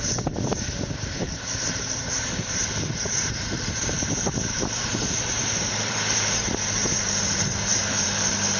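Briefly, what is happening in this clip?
John Deere 8420 tractor's six-cylinder diesel engine working hard under heavy load, pulling a cultivator through the soil at full depth.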